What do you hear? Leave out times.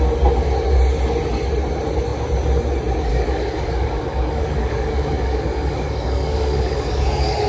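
South Western Railway electric multiple unit rolling slowly past on the adjacent track: a steady low rumble of wheels on rail with a steady hum.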